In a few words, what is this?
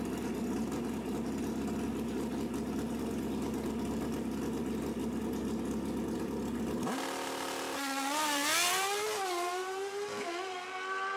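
motorcycle engine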